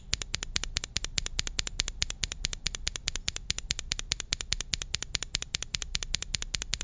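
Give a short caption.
A KBDIY Fantasy Virus / Poison mechanical keyboard switch under a PBT keycap, pressed over and over with a fingertip.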